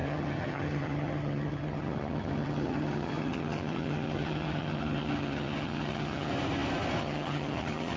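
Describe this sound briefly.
Large hydraulic excavator's diesel engine running steadily as it works a rubble pile.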